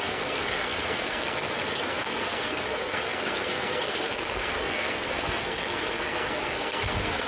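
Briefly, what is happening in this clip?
Water running and trickling steadily over a muddy bank into a shallow stream.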